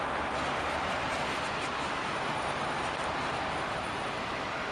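Street traffic noise: a steady hiss of vehicles and tyres, easing slightly after the start, with one small click about three seconds in.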